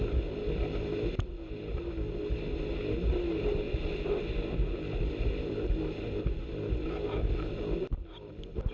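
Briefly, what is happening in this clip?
Jet ski engine running steadily at speed, with scattered short thuds as the hull slaps over the chop.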